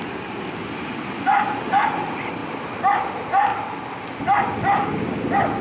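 A dog barking about seven times, the short barks mostly in pairs, starting about one and a half seconds in. Beneath them runs the steady low rumble of a passenger train rolling past.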